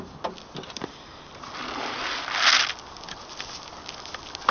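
Crisp crunching clicks of a red deer stag chewing sugar beet pellets, with a short rushing hiss about halfway through and one sharp click near the end.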